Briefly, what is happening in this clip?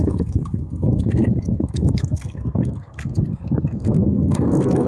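Sea water sloshing and splashing around a person standing chest-deep in it, uneven.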